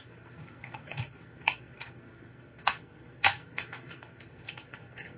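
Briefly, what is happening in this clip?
Irregular light clicks and ticks of a precision screwdriver working small screws out of a LeapPad 3's plastic back case, with a few sharper clicks among them.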